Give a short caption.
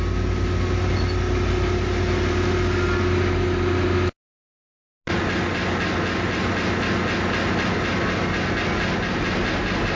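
COASTER diesel locomotive running with a steady low engine hum as it slowly pushes its bi-level commuter train past.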